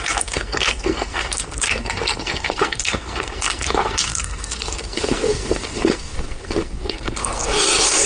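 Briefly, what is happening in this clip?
Close-miked eating with no talking: biting, chewing and crunching of food, a dense run of small sharp clicks.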